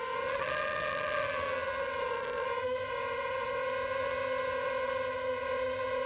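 Jumper Pro 218 FPV quadcopter's motors and propellers whining, heard from its own onboard camera; the pitch rises briefly about half a second in as the throttle comes up, then settles to a steady tone.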